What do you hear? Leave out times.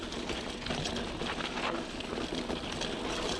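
Trek Marlin 7 hardtail mountain bike rolling fast down dirt singletrack. Its tyres rush over the dirt, and the bike knocks and rattles over bumps many times.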